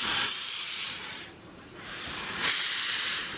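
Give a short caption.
Small industrial steam locomotive moving off slowly, with loud hissing rushes of steam venting low by the cylinders.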